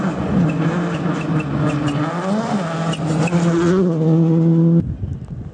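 Rally car engine at high revs, approaching and passing on a gravel stage, its pitch dropping and climbing with gear changes, with a few sharp cracks as it goes by. About four and a half seconds in it cuts off suddenly to a much fainter, distant engine.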